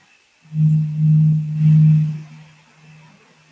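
A man humming on one low, steady note for about two seconds, starting just under a second in and swelling and easing a few times.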